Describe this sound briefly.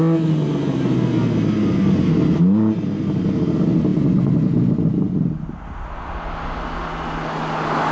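BMW M3's twin-turbo 3.0-litre straight-six being revved over and over, its pitch climbing and dropping in quick blips.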